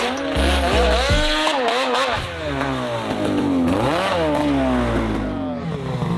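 Snowmobile engine revving, its pitch rising and falling again and again.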